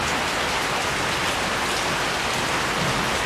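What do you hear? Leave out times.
Steady rain falling: a dense, even hiss of many drops landing, with no let-up.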